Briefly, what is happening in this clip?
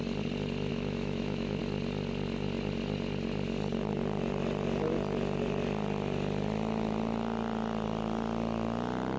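Motorcycle engine running steadily at low revs.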